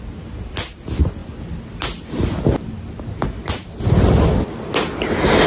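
Cotton bedding rustling as a duvet and its cover are handled and gathered, with several sharp clicks scattered through and the rustle fuller near the end.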